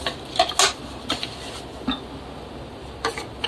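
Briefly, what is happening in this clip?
Paper being creased along its score lines with a bone folder and handled on a work surface: a few scattered sharp taps and short rubbing sounds.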